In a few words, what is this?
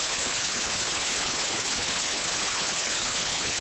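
static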